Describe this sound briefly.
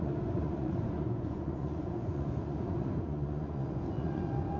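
Lisbon Metro train pulling out of the station and accelerating away, with a steady heavy rumble of wheels and running gear.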